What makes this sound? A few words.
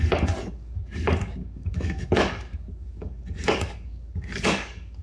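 knife chopping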